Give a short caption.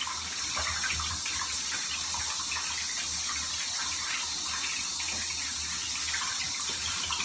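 Water running steadily from a bathtub tap.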